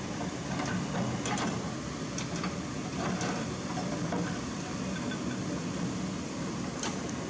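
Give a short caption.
Kobelco SK200 hydraulic excavator's diesel engine running steadily under load, with scattered knocks and clatter of stones as the bucket pushes rocks and dirt down the bank. Rushing river water adds to the steady noise.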